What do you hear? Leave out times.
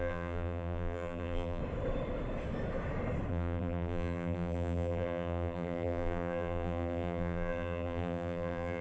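A freight train of empty tank cars rolls steadily past a grade crossing, a continuous rumble of wheels on rail.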